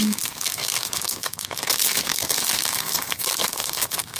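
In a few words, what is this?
plastic packaging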